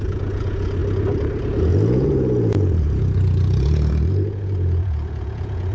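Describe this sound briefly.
Off-road 4x4's engine running at low speed, heard from inside the cab.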